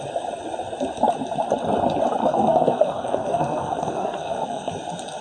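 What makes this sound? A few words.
underwater bubbles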